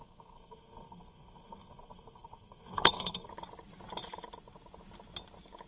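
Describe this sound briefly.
Underwater sound beside a boat's hull: a steady hiss with a faint hum, and scattered sharp clicks and knocks of water and bubbles against the hull.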